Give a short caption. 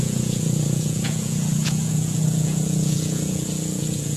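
A low, steady engine hum that slowly fades, with a thin high steady whine above it and a few faint clicks.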